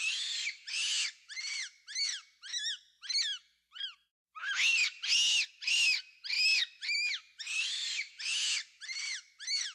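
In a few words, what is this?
tiger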